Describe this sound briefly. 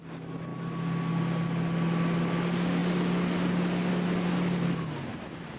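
Motorboat engine droning steadily under a loud rush of water spray and wind, heard from the towboat.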